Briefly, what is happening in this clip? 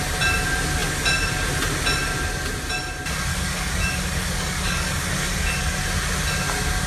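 Train running.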